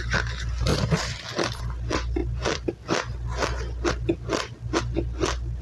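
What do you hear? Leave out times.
Biting and chewing of powdery refrozen matcha ice, close to a clip-on microphone.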